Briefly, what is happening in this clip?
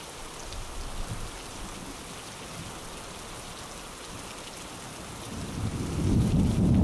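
Thunderstorm: steady rain hiss with rolling thunder.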